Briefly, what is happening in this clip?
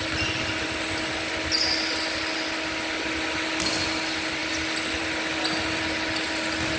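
Basketball game on a hardwood court: a ball bouncing and players' shoes on the floor, with scattered short high squeaks and knocks over a steady hum.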